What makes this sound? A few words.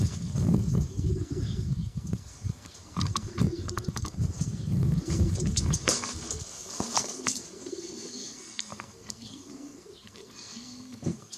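pigeon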